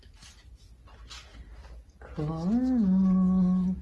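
A woman's voice gives one long, drawn-out "Oh" about two seconds in. Its pitch rises and falls, then it is held level to the end. Before it there are only a few faint, soft rustles.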